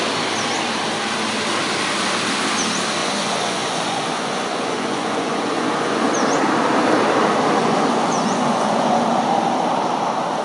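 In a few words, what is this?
traffic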